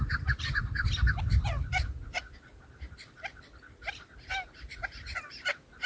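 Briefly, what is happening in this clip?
Chukar partridges calling.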